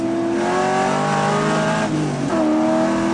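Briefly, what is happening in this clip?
Race car's engine heard from inside the cockpit at full throttle.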